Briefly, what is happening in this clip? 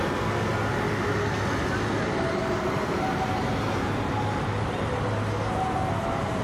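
Steady street ambience: traffic running past with a mix of distant voices.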